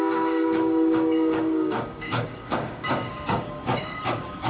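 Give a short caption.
Steam locomotive venting steam from its cylinders in a loud hiss.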